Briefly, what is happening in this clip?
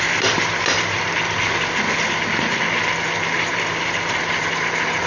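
Ground meat, carrots and onion sizzling steadily in a pot while being stirred with a wooden spatula, with a few sharp knocks of the spatula against the pot.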